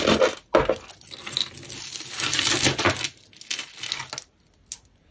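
A tangled pile of costume jewellery chains, faux pearls and beads clinking and jangling as a hand sifts through it. The jangling stops about a second before the end.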